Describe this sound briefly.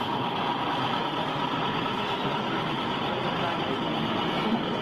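Steady babble of many voices in a large, busy hall, with no single speaker standing out.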